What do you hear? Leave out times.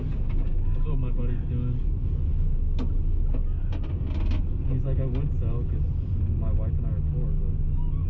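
Gondola cabin riding up its cable with a steady low rumble, and indistinct passenger voices in the cabin.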